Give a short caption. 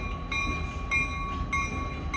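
Diesel switcher locomotive running as it moves up to couple onto a freight car, its engine giving a steady low rumble under an evenly repeating ringing, like a locomotive bell.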